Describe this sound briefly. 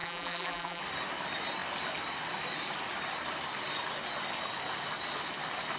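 Steady rushing cabin noise inside a Boeing 777-200 airliner in flight: airflow and engine noise blended into an even hiss, with a faint high whine running through it.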